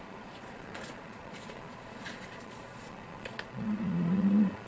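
Foil packet of a card-reader cleaning card crinkling and crackling faintly in the hands as it is handled and opened, a few light crackles spread out. Near the end a man gives a short hummed "mm", the loudest sound.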